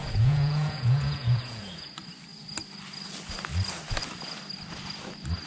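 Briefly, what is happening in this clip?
A flying insect buzzing close to the microphone, its hum bending up and down in pitch as it circles, over a steady high-pitched insect trill.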